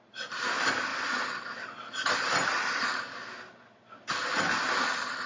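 Metal slinky's coils clattering and jingling as a back-and-forth compression wave is pushed along it, in three bursts of about a second and a half each.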